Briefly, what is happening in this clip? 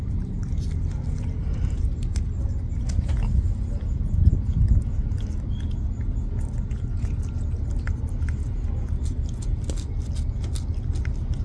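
A cat licking a puree treat from a squeeze tube, its tongue making small wet clicks, over a steady low rumble.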